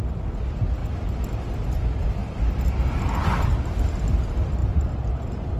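Road and wind noise of a moving SUV: a low, uneven rumble, with a brief swell of hiss about three and a half seconds in.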